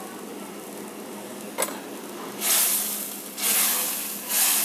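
Curry gravy sizzling in an iron kadhai, with a single click about two seconds in. Then a wooden spatula stirs it, and each stroke brings a loud swish of sizzle, about one a second.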